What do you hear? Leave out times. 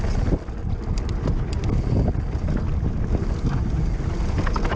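Mountain bike descending a dry, rocky dirt singletrack: loud wind rushing over the microphone and tyre rumble, with scattered knocks and rattles as the bike goes over bumps and rocks.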